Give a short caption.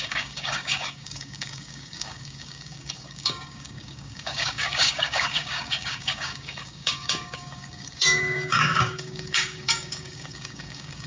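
Tomato sauce, garlic and basil frying in a cast-iron wok as a metal spoon stirs and scrapes them, with bursts of sizzling over a steady low hum.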